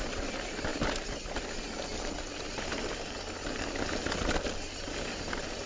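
Giant Reign E+ e-mountain bike running over a rough dirt trail: steady tyre-on-gravel noise with many small rattles and knocks from the bike.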